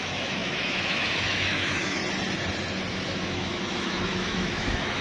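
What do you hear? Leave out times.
Road traffic noise with wind buffeting the microphone.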